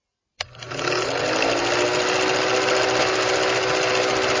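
Old film projector running: after a click about half a second in, a fast, even mechanical clatter with a motor hum that rises in pitch as it gets up to speed, then holds steady.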